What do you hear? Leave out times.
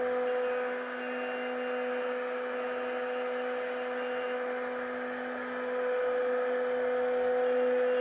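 CNC router spindle running with a steady high whine while its bit cuts a lattice pattern through a sheet, with cutting noise underneath.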